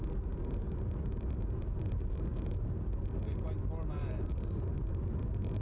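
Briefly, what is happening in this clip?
Steady road and engine rumble inside a moving car cruising on a paved road, heavy in the low end.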